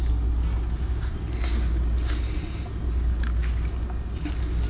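Steady low hum, with faint scattered clicks and slides of glossy Panini Mosaic football cards being flipped through a stack by gloved hands.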